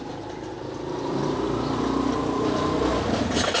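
A motor vehicle's engine running and growing louder over a few seconds, as if passing by, with a brief rustle near the end.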